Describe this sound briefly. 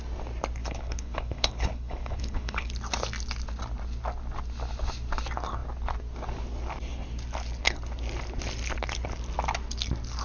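Close-miked eating: a person chewing large handfuls of rice eaten by hand, with many short wet smacks and clicks, over a steady low hum.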